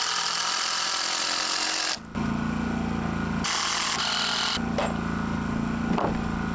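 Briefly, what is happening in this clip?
Power tools working on pressure-treated lumber in short stretches that change abruptly from one to the next.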